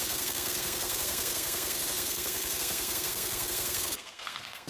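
RPK light machine gun firing one long full-auto burst at about eleven rounds a second, the last of a drum, stopping abruptly about four seconds in. A few faint clicks follow. The gun is hot and smoking from sustained drum-after-drum fire.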